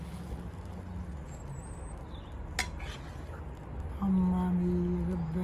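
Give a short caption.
Pasta being served from a stainless steel frying pan with metal tongs and a spoon: a few sharp metal clinks against the pan and plate.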